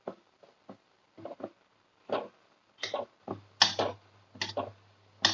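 Metal spatula scraping and knocking against a wok while stirring fried shallots in oil, in short uneven strokes about one or two a second.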